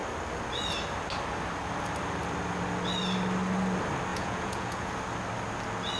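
Light metal clicks of a steel pick working a small E-clip off the governor shaft of a 42RH/A500 automatic transmission, two sharp ones, about a second in and near the end. A short high chirp repeats about every three seconds underneath.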